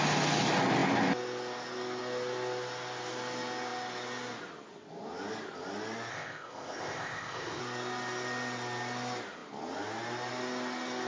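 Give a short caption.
Wood chipper running hard and chewing branches: a loud grinding noise studded with sharp cracks of wood.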